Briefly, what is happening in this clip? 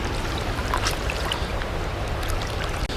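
Creek water running and lapping.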